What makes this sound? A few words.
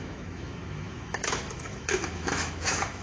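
kitchen utensils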